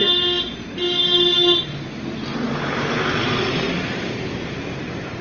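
A vehicle horn honks: one blast cuts off about half a second in and a second blast follows about a second in. After that a passing vehicle's noise swells and fades.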